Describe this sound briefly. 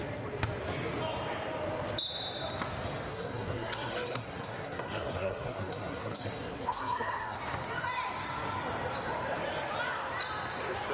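Basketball game in a gym: a ball bouncing and thudding on the court, with spectators' voices and shouts echoing through the hall throughout.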